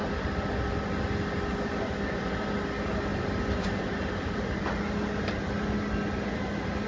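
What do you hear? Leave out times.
Steady engine drone with a low hum from the power pack of a self-propelled modular transporter as it slowly rolls a heavy ship hull across onto a barge. A few faint clicks sound over it.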